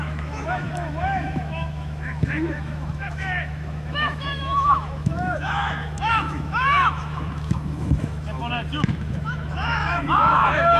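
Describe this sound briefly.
Footballers shouting and calling to each other on the pitch, with several sharp kicks of the ball.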